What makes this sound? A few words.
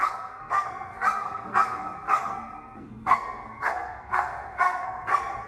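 dog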